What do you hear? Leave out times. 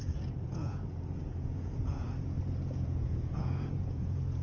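Boat's outboard motor running steadily, with some wind on the microphone.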